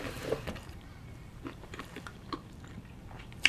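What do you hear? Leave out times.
Close-miked chewing and biting of sushi rolls, with some crunch. A few sharp clicks and knocks stand out.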